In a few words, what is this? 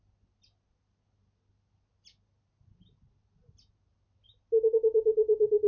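coucal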